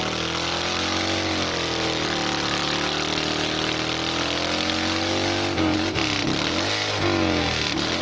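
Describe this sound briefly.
Motorcycle engine revving hard through a burnout, its rear tyre spinning on the concrete pad, over a constant hiss.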